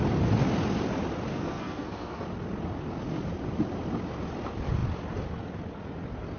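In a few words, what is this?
wind and water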